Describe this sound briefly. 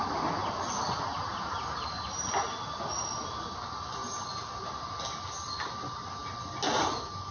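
Scattered sharp metallic clicks and knocks of hand work on the carburetor's 10 mm mounting nut on a Honda Recon 250 ATV engine.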